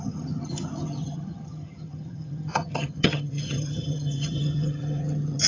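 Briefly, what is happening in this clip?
Aluminium magneto cover of a Honda Astrea Grand engine being fitted by hand over the flywheel, knocking lightly against the crankcase.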